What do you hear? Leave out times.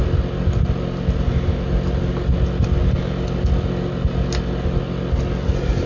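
Small, irregular clicks and light rustles of paper being handled as foam adhesive dimensionals are peeled from their backing and pressed onto a cardstock greeting piece, over a steady low hum.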